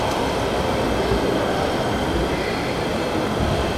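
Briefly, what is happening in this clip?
Steady, dense mechanical din with a few faint high whines running through it: radio-controlled model construction machines working in a busy indoor exhibition hall.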